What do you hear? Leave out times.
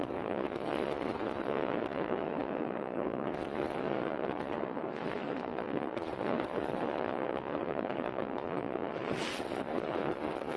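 Many fireworks and firecrackers going off at once, their crackles and bangs merging into a steady, dense din.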